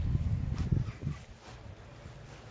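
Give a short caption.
Low rumbling handling noise from a handheld camera being moved.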